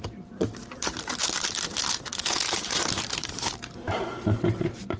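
Foil wrapper of a trading-card pack being torn open and crumpled by hand: a crinkling, tearing rustle lasting about three seconds.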